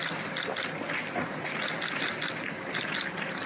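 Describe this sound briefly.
A Range Rover drives slowly past and pulls up, over steady outdoor background noise with low voices.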